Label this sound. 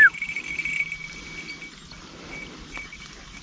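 whistle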